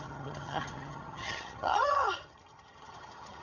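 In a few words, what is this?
voice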